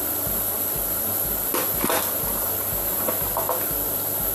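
Two sharp clicks of kitchenware knocking against a frying pan, a third of a second apart near the middle, then a few fainter clicks, as shredded cheese is added to cream in the pan. A steady faint hiss lies under them.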